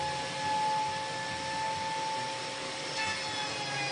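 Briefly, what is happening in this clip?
Biscuit joiner running and cutting slots into white chipboard, a steady motor and blade noise with a high whine.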